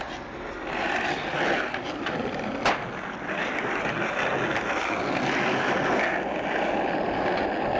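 Skateboard wheels rolling on street pavement, a continuous rough rumble, with a single sharp clack about three seconds in.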